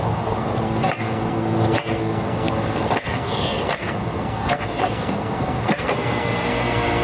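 Knife chopping sweet peppers, about seven sharp single strokes spaced roughly a second apart, over a steady background hum.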